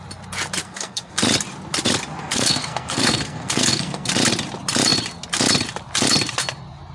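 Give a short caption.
Repeated pulls on the recoil starter of a Stihl MS 192 T two-stroke chainsaw, each a quick rasping crank of the engine that does not catch: the saw is hard to start.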